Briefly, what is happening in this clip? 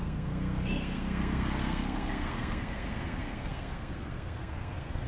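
Street traffic: a steady low engine rumble as several vehicles pass.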